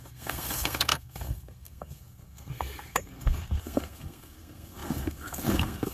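Handling noise: rustling with scattered light clicks and knocks, coming in small clusters.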